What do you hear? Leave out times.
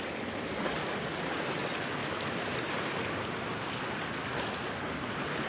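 Floodwater rushing steadily across a grassy field.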